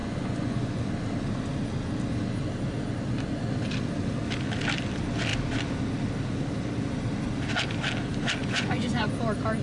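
Steady low rumble of a car creeping along, heard from inside the cabin. A scatter of sharp clicks comes about halfway through and again near the end.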